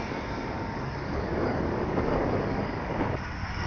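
Electric motor and propeller of a Dynam F4U Corsair RC model warbird in flight, a faint steady drone.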